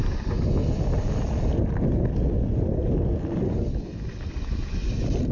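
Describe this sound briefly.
Wind buffeting the microphone of an action camera on a mountain bike riding a dirt and gravel trail: a loud, steady low rumble.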